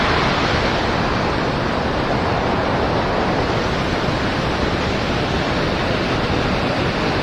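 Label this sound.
white water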